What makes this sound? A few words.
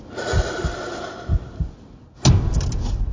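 heartbeat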